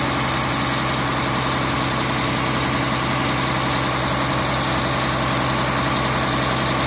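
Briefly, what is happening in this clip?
Mercedes-Benz Actros truck's diesel engine running steadily with the PTO engaged to drive the concrete pump's hydraulics.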